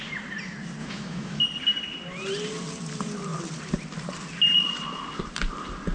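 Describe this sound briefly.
Wild birds calling in the bush.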